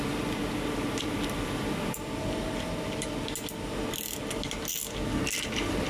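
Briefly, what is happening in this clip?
Ratcheting wrench undoing the bolt of a truck disc brake's pad retaining bar.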